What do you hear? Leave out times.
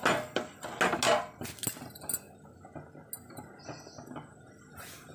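Steel ladle scraping and clinking against a non-stick kadai while stirring thick fried masala paste.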